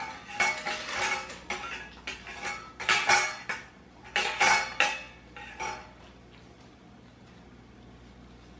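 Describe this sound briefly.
A dog eating from a stainless steel bowl in a wire stand.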